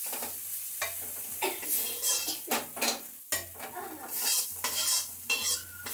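Metal ladle scraping fried masala off the inside of a metal kadhai and tipping it into a pressure cooker: a run of irregular scrapes and clinks.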